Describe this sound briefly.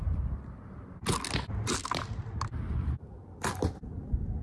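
Compound bow heard close up.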